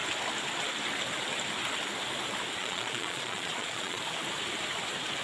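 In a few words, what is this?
stream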